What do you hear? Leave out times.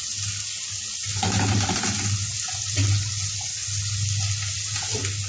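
Sliced leeks sizzling as they fry in melted butter in a pot, stirred with a spatula that knocks and scrapes against the pan a few times.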